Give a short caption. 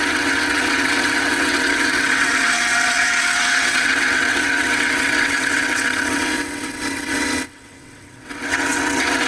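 A drill press runs steadily.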